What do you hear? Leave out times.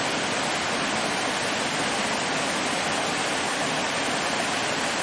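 Waterfall rushing steadily, the water plunging over rock into a pool.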